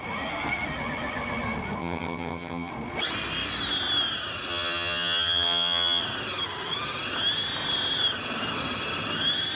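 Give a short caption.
Half-inch electric drill driving a worm-drive winch, whining as it hoists a sheet of plywood up a ladder lift.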